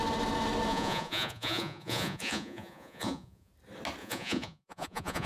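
A small power drill running steadily for about a second, then stopping. Light clicks and knocks follow as a metal ball-bearing drawer slide is handled and fitted against a wooden drawer side, ending in a quick run of rapid clicks.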